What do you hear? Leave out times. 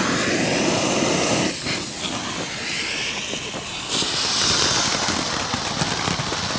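Single-tube firework fountains spraying sparks with a steady hissing rush, with a few sharp pops.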